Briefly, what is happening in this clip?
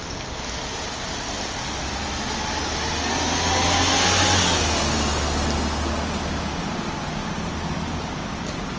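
A road vehicle passing by.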